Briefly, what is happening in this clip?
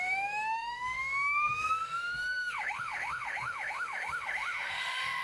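Emergency vehicle sirens.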